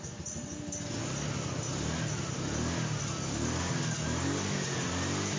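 Suzuki scooter's small single-cylinder engine running and being revved up and down on the throttle, with no sputter.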